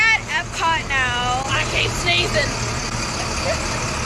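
A girl's high-pitched wordless voice: a quick rising squeal at the start, then a longer sliding note about a second in, over a steady low rumble.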